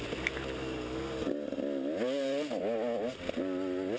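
KTM 200 XC-W two-stroke single-cylinder dirt bike engine under way, its revs rising and falling several times as the throttle is opened and rolled off, over a rushing wind noise.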